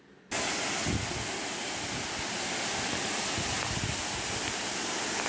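Small waterfall pouring over rocks into a pool: a steady rush of falling water, cutting in suddenly about half a second in, with wind buffeting the microphone now and then.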